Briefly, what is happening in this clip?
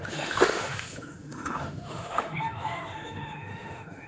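A rooster crowing.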